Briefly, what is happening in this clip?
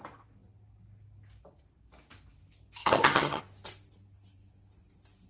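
Rustling and scraping as a plastic nursery pot holding a squash seedling is slid across a countertop and handled.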